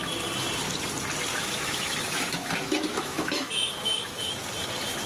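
Wok cooking on a gas burner: a steady rushing hiss of burner flame and frying, with a few sharp metal clanks of a ladle against the iron wok about halfway through.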